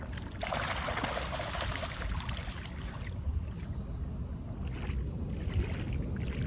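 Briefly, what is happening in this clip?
Wind buffeting the phone's microphone over shallow estuary water, a steady low rumble.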